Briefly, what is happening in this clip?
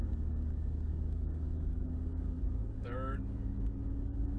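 Inside the cab of a 1991 Ford Explorer under way: a steady heavy rumble from the engine and road.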